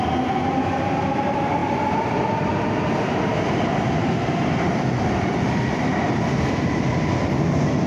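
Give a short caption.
Madrid Metro 9000-series train pulling away from the platform.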